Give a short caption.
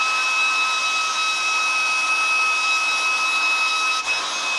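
Philips hair dryer running steadily: a rush of blown air with a high, even whine, as it blows hot air over gummy bears.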